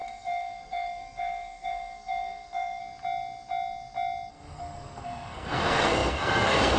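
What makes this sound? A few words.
level crossing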